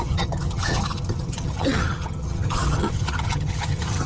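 Close-up chewing and mouth sounds of someone eating fast food, wet smacks and small clicks, with one short falling hum about two seconds in.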